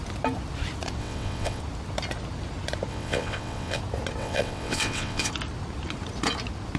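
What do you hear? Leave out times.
Popcorn kernels popping in a pot on a gas camping stove.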